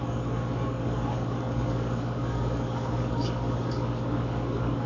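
Oracle card deck shuffled by hand: soft card rustling and a couple of light clicks about three and a half and four seconds in, over a steady low hum.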